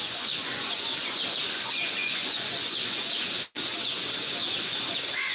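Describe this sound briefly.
Birds chirping.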